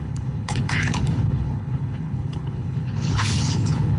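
Computer keyboard typing: scattered keystrokes with a quick cluster about a second in, then a brief soft rush of noise near the end.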